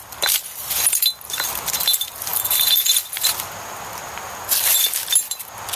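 Dry leaves and twigs crackling and crunching underfoot, with a few short, light glassy clinks from broken glass shards in the litter between about one and three seconds in. A sharp snap near the end is the loudest sound.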